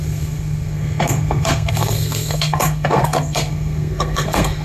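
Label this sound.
screwdriver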